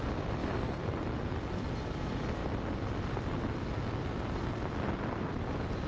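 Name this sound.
wind noise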